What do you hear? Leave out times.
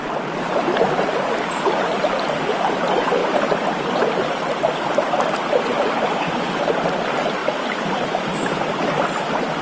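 Shallow river running over stones.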